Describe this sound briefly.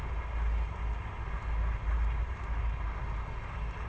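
Steady low rumble of a moving passenger train heard from inside the coach, with a faint steady whine and a few light clicks.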